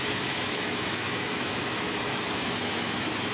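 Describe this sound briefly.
New Holland self-propelled forage harvester running under load as it chops standing maize for silage and blows it out of the spout.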